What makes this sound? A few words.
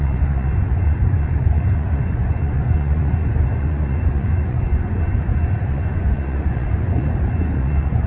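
crossing bell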